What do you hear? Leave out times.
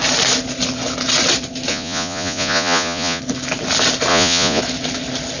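Packaging crinkling and rustling in irregular bursts with small clicks as it is handled and opened, over a faint steady hum.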